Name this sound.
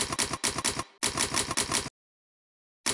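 typewriter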